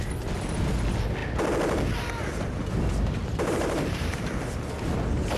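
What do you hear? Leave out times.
Battle gunfire: a dense, continuous din of shots broken by several bursts of rapid machine-gun fire.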